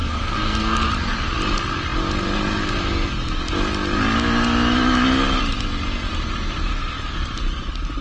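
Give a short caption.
A 250cc four-stroke motocross bike's engine, recorded by an onboard camera, running hard along the track. Its pitch climbs in repeated rising sweeps as it revs up through the gears, easing off between them.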